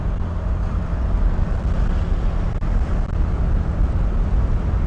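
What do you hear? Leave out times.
Riding noise from a moving motor vehicle: a heavy low rumble of wind on the microphone over a running engine.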